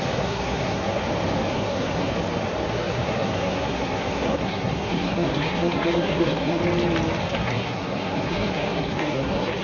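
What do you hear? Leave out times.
Dumplings deep-frying in a wok of hot oil: a steady sizzle and bubble over a steady machine hum.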